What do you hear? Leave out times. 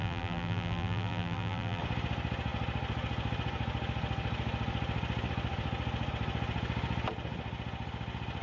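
Small gas engine of a Frontier OS27 bandsaw mill running steadily.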